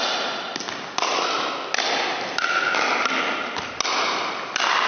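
Pickleball rally: paddles hitting the plastic ball and the ball bouncing on the wooden gym floor. About ten sharp knocks come at uneven intervals, echoing in the hall over a steady background.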